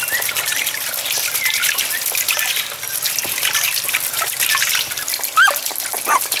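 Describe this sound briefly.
Water trickling and splashing steadily as it spills from a small wooden water wheel into a pond.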